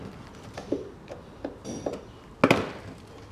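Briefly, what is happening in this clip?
Plastic push-in clips on a wheel-arch cover being prised out with a screwdriver: scattered short clicks and knocks of plastic and metal.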